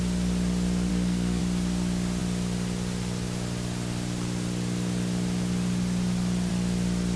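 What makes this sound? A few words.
electrical hum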